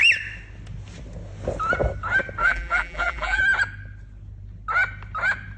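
Cockatiels chirping: two loud rising chirps at the start, then a quick run of short whistled chirps, about three a second, a short pause, and a few more near the end.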